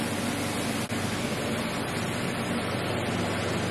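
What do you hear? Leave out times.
Lithium battery recycling machinery running: a loud, steady rushing noise of motors and processing equipment.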